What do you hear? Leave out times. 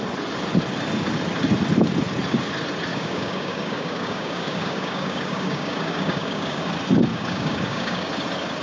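Kominato Railway KiHa 200 diesel railcar standing with its engine idling steadily.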